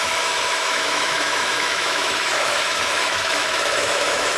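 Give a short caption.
Electric hand mixer running, its two wire beaters whisking eggs, sugar and melted butter in a stainless steel bowl: a steady motor hum with the whirr of the beaters in the batter, beaten until it turns whitish.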